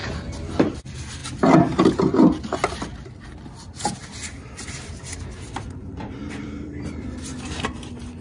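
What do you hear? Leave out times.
Upper engine mount being worked free and lifted out past the A/C line by gloved hands.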